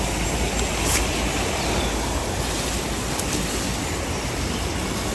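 Steady outdoor rushing noise, heaviest in the low rumble, with a couple of faint clicks about one and three seconds in.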